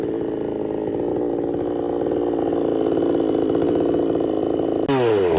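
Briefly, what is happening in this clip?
Two-stroke petrol chainsaw cutting through a felled coconut palm trunk.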